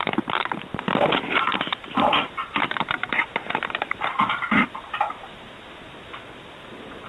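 Irregular crackling, clicks and rustles from the open microphones of unmuted webinar participants, heard over the conference line for about five seconds and then dropping to near silence.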